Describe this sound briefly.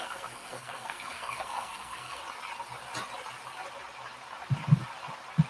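Chicken deep-frying in a pan of hot oil, a faint steady sizzle.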